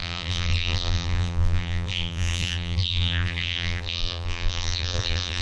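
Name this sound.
cage birds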